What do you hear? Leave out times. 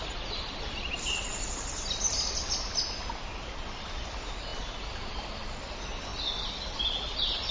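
Caged canaries and Lady Gouldian finches chirping and calling in short high bursts, several birds overlapping, over a steady background hiss.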